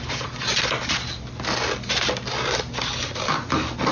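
Scissors cutting through a sheet of printer paper, a run of repeated snips as the blades close stroke after stroke along the line.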